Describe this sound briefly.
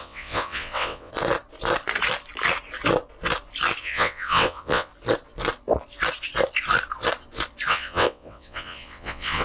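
Close-miked crunching and chewing of ice, many sharp cracks in quick succession as hard purple ice is bitten through and ground between the teeth.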